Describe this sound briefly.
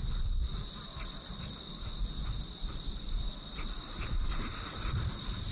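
Insects trilling in a steady high-pitched drone, with a fainter, quicker chirping above it, over a low rumble on the microphone.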